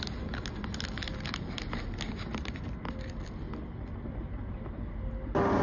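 Pot of stew bubbling: irregular small pops and crackles over a low rumble, thinning out after about four seconds. It cuts off suddenly near the end.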